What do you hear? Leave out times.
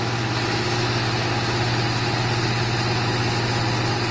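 Bridgeport milling machine running steadily with a low hum, its spindle driving the cutter through a Volstro milling head as the head is hand-cranked around to cut an arc in cast iron.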